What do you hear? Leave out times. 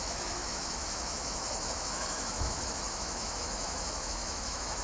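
A steady, high-pitched chorus of chirring insects, over a faint low rumble.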